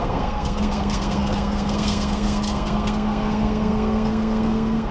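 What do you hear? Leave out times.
Citroën AX rally car's engine heard from inside the cabin, driven hard on a special stage.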